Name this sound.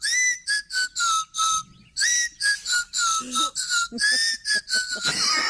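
toy whistle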